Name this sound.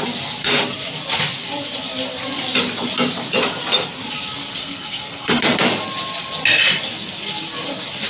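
cooking pan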